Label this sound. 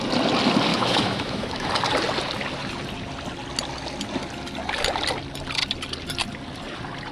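water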